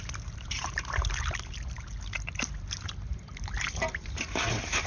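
Wet mud squelching and slopping as gloved hands dig through it, with scattered short splats and clicks.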